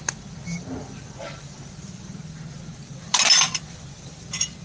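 Miniature stainless-steel tumbler from a toy kitchen set being handled, with a few light clicks at the start, then set down on a concrete floor about three and a half seconds in with a brief scraping clatter, the loudest sound.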